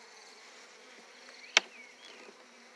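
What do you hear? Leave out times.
Honeybees buzzing around an open hive, a steady hum.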